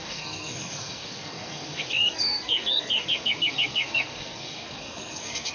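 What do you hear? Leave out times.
Several birds singing in turn: phrases of quick repeated chirps and short trills.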